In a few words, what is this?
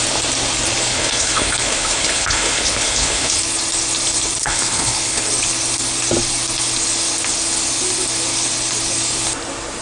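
frying pan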